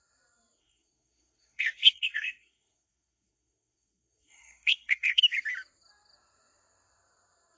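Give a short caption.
Red-whiskered bulbul singing.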